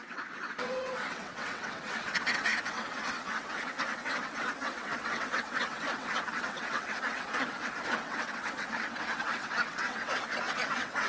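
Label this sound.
duck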